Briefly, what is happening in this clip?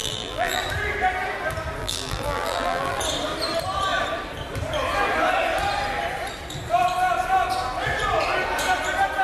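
Basketball game in a large gym: steady crowd chatter and voices from the stands, with the ball bouncing on the court now and then, all with the echo of the hall.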